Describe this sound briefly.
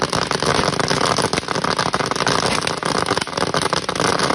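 Fireworks going off aboard a burning boat: a dense, continuous crackling and popping.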